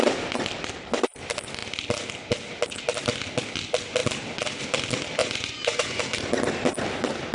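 Aerial fireworks bursting overhead in quick succession: a dense, continuous run of sharp bangs and crackles, with a brief break about a second in.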